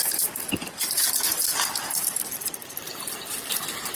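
Crinkling and rustling of a boxed stuffing mix's packaging being opened, with a soft thump about half a second in, then a fainter rustle as the dry crumbs are poured into a metal pot.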